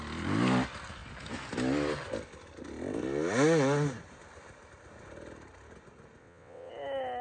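Enduro dirt bike engine revving in repeated bursts, its pitch rising and falling with each twist of the throttle as it climbs a wet rock channel.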